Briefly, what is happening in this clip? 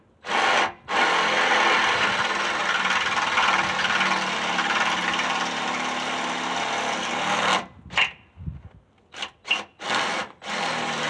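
Electric drill boring out half-inch factory rivets on a rear-axle spring hanger with a larger bit. It runs in several long stretches, broken by short stuttering bursts and pauses.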